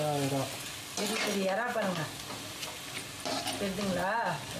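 Perforated metal spoon stirring and scraping prawn and drumstick gravy in a metal kadai as it fries and sizzles in oil, with wavering tones about a second in and again near the end.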